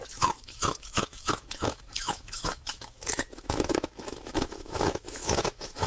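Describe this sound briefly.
Thin, clear ice being bitten and chewed close to the microphone.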